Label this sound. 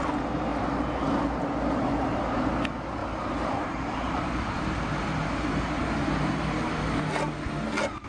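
trowel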